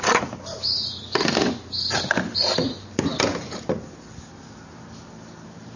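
Stiff moulded resin pieces being handled on a workbench: a run of knocks and scrapes with a few short high squeaks over about four seconds, then only a steady low hum.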